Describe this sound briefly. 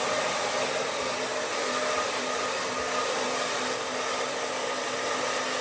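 Handheld hair dryer running steadily: a constant rush of air with a faint, even motor hum beneath it.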